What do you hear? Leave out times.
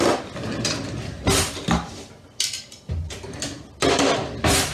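Metal utensils clattering as a kitchen drawer is rummaged.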